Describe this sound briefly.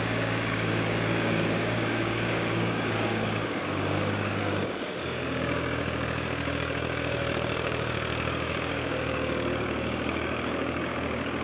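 Tractor's diesel engine running steadily.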